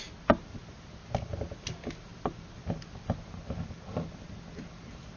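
Small screwdriver loosening the line roller screw on a Bullzen Berserk Immortal 3500 spinning reel: light metal clicks and taps, about a dozen at uneven intervals.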